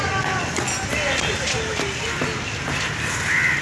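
Background children's voices on an open playground, with scattered sharp taps or clicks.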